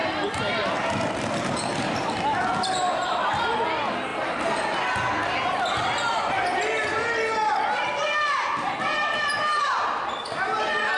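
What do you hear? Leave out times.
Live basketball play on a hardwood gym court: the ball dribbled in repeated bounces, shoes squeaking in short rising-and-falling chirps, and players' and spectators' voices, all echoing in the large gym.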